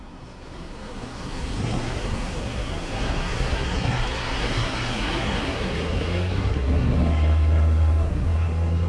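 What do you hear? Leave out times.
Downtown street traffic: a steady wash of road noise.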